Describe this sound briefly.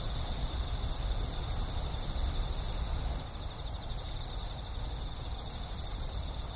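Night insects trilling steadily in several high, even tones, over a constant low rumble.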